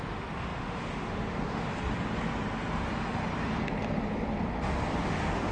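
Steady distant city traffic noise, a continuous hum, with a low rumble that swells through the middle and eases off near the end.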